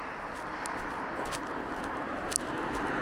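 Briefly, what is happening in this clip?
A car drives past on an asphalt road.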